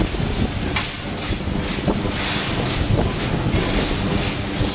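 Brake shoe welding machine at work: a steady mechanical din with a faint hum and many irregular clanks and crackles as a brake shoe is clamped and welded.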